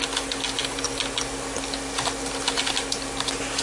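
Computer keyboard being typed, a run of quick, irregular key clicks, faint over a steady low hum.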